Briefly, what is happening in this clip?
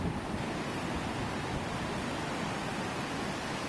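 Ocean surf breaking and washing, mixed with wind buffeting the microphone, as a steady rushing noise.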